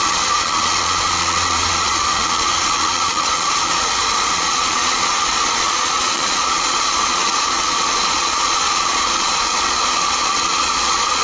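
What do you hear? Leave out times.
Handheld hair dryer blowing steadily: a loud, even rush of air with a steady whine, held on the hair as locks are twisted and dried.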